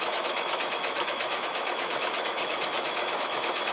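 Domestic sewing machine running steadily at speed, quilting through the fabric layers of a quilt block, with a rapid, even rhythm of needle strokes.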